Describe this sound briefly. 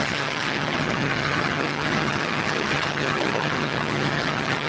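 Sea waves washing and breaking on the shore, a steady rushing wash that swells briefly now and then, with wind on the microphone.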